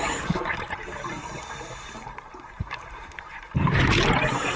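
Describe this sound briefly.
A diver's exhaled breath bubbling out of the regulator underwater.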